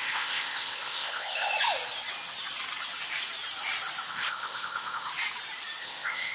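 Birds chirping and whistling over a steady, high insect buzz, with a rapid trill of repeated notes in the middle.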